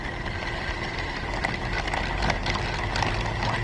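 Steady thin whine and low hum of a small boat's electric trolling motor, with a few short clicks and rattles of a spinning reel being cast and cranked through the middle.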